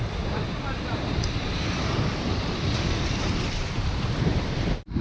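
Wind buffeting the microphone of a camera riding on a moving bicycle: a steady, rumbling rush heaviest in the low end. It cuts out abruptly for a moment about four and a half seconds in.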